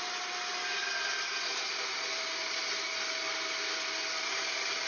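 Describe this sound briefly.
Dry-cut metal chop saw with a 72-tooth carbide-tipped blade spinning up.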